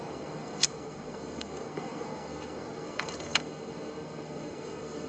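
Plastic key card pushed into and drawn out of a hotel door's card-slot lock: four short clicks, with no unlock sound, as the lock does not respond to the card. A steady mechanical hum runs underneath.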